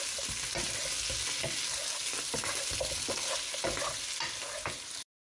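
Sliced boiled potatoes and button mushrooms sizzling in an oiled frying pan while a wooden spoon stirs them, scraping and knocking against the pan. The sound cuts off suddenly near the end.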